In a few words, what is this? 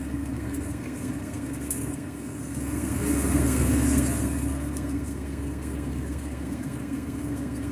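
motor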